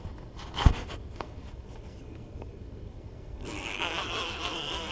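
Abu Garcia 6500 baitcasting reel's bait clicker buzzing as line is pulled off the spool, its pitch wavering with the pull, the sign of a fish running with the bait. It starts about three and a half seconds in, after one sharp thump just under a second in.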